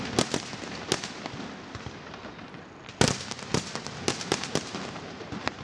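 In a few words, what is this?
fireworks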